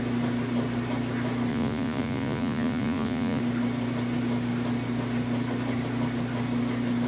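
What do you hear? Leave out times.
Steady low mechanical hum, unchanging throughout, with a couple of faint ticks.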